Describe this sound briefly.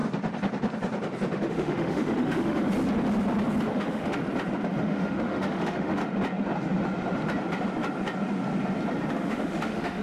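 Stanier 8F 2-8-0 steam locomotive No. 8274 approaching under steam, growing steadily louder as it nears and passes close by. Its coaches follow with a fast, steady clickety-clack of wheels over the rail joints.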